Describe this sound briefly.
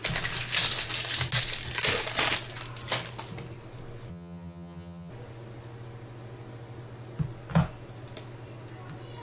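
Foil wrappers of jumbo trading-card packs crinkling and tearing as a hobby box is emptied and the packs are torn open by hand.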